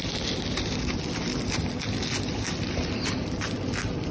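Plastic bag of catnip crinkling faintly as a cat bites and claws at it: irregular small clicks and ticks, several a second.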